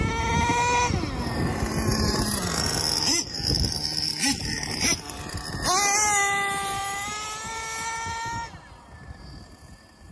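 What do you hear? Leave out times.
Nitro RC truck's OS .21 two-stroke glow engine with a Varossi tuned pipe, revving hard and high-pitched as the truck speeds down the road and back.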